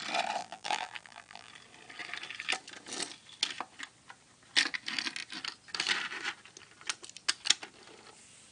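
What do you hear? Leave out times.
Small die-cast toy car pushed by hand across a plastic toy garage playset: irregular clicks, knocks and short rattling scrapes of metal wheels and body on plastic.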